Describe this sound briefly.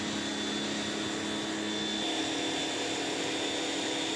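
Pressure washer running steadily, its water jet hissing onto a pebble-stone floor.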